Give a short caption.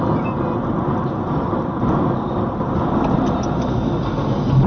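Steady driving noise inside a moving car's cabin.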